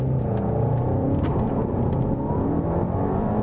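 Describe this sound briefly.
Turbocharged four-cylinder engine of a Volkswagen CC R-Line, heard from inside the cabin, pulling hard in a full-throttle 0–60 mph launch from about 3,000 rpm. Its pitch climbs as the revs rise.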